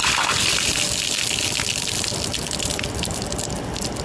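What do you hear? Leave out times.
A bucket of water dumped over a person's head.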